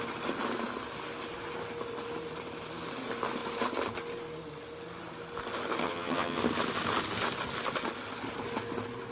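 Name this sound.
vacuum cleaner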